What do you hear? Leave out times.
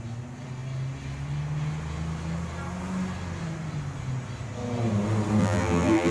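Motor vehicle engines running on the road, their pitch shifting.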